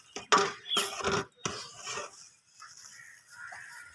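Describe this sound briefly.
Long-handled metal spatula stirring liquid in a large aluminium cooking pot, with irregular scrapes and clinks of metal against the pot.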